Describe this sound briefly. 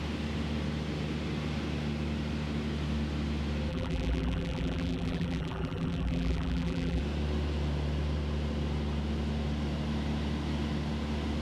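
Cessna 172P's four-cylinder Lycoming engine and propeller droning steadily in flight, heard inside the cabin.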